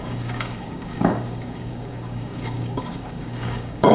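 Wooden spoon scraping a thick peanut butter and sugar syrup out of a metal pot into a glass bowl of corn flakes, with faint scrapes and a single knock about half a second in. Near the end comes a loud, short rustling scrape as the spoon begins stirring the syrup through the corn flakes.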